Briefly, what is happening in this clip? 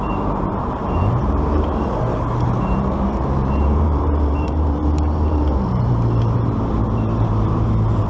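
Steady wind rush on a bicycle-mounted camera's microphone while riding beside road traffic.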